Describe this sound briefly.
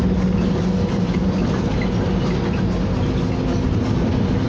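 City bus engine running and tyre and road noise heard from inside the moving bus.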